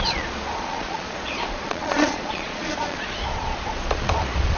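Insects buzzing in short spells, with a few falling whistled bird notes near the start.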